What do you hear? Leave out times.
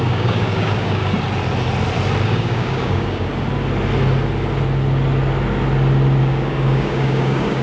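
Engines of several combine harvesters running together in a steady low drone, with no clear crashes.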